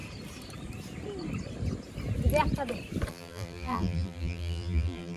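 Short bits of a woman's voice, about two and three and a half seconds in, over a low, uneven rumble, with a few faint bird chirps.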